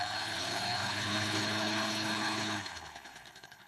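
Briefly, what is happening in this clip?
Propeller engine on a frame stand, revved up and held at high speed.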